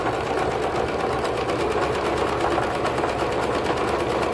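Domestic electric sewing machine running steadily at speed, stitching a cuff onto a shorts leg opening, its needle going in a rapid, even rhythm.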